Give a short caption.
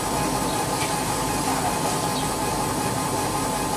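Bodor 1309XU 150 W CO2 laser engraving machine running while it engraves glass on its rotary attachment: a steady, hissing machine noise with a faint steady tone and a few faint ticks.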